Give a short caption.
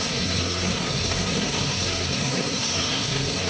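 Portable abrasive rail saw cutting through a steel rail, its disc grinding into the rail at a steady pitch throughout.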